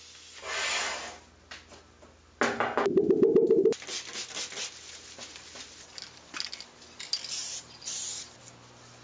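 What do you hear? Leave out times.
Paper template handled and rubbed against a steel plate.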